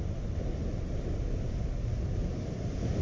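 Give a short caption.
Wind buffeting the microphone in a steady low rumble, over the wash of ocean surf breaking against the cliffs.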